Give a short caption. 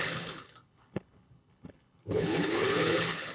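Industrial sewing machine stitching a seam in two runs.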